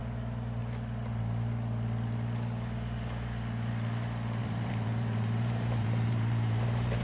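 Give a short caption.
Yanmar Vio17 mini excavator's small three-cylinder diesel engine running steadily at working speed, with small dips in level now and then.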